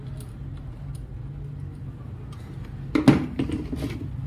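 Induction cooktop being reassembled by hand: a few faint small clicks, then a cluster of loud knocks and clatter from its plastic case and parts about three seconds in, over a steady low hum.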